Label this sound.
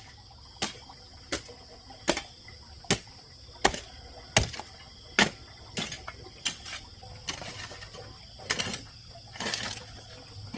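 hand tool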